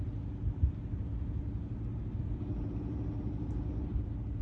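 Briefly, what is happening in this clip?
A steady low rumble with a constant hum running underneath, the sound of a motor running. A few faint clicks are heard over it.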